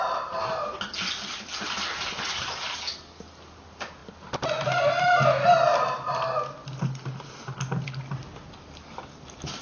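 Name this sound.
rooster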